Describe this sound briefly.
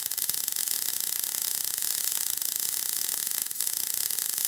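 Semi-automatic MIG/MAG welding arc, a steady dense crackle, as a continuous bead is laid with the torch angled forward (pushed).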